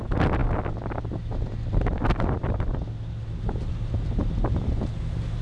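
Wind buffeting the microphone in irregular gusts over the steady low drone of a river cruise boat's engine, heard from the boat's open deck while it is under way.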